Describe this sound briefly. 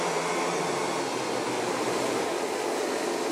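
Several small model-aircraft engines on a large radio-controlled Spruce Goose flying-boat model running together, a steady, dense multi-engine drone.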